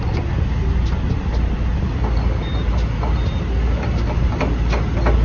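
Steady low rumble of idling diesel trucks at the fuel island, with a few sharp clicks near the end as the semi truck's fuel cap is twisted shut on the tank's filler neck.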